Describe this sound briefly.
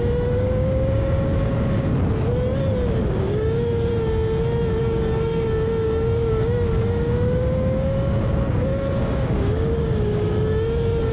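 Micro sprint car's 600cc motorcycle engine running at high revs, heard on board during a dirt-track race. The engine pitch climbs slowly.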